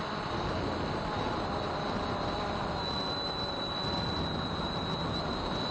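Voyager 3 quadcopter drone's motors and propellers running steadily as it hovers, heard loud from its own onboard camera: an even rushing noise with a thin, steady high whine over it.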